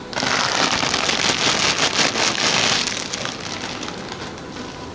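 Clear plastic packaging crinkling as it is handled, for about two and a half seconds, then stopping.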